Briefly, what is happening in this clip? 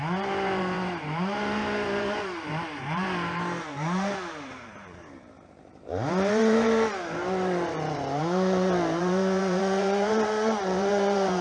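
Two-stroke chainsaw running at high revs while cutting wood.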